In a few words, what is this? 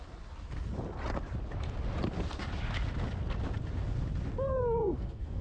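skiing wind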